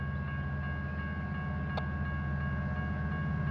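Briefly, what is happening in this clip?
Two EMD SD70MAC diesel-electric locomotives with two-stroke V16 engines approaching at the head of a coal train, their deep engine rumble growing steadily louder as they near.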